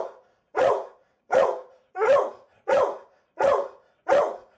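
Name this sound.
dog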